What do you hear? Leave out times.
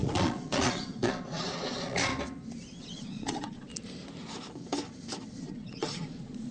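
Scattered light clunks and clicks at irregular intervals.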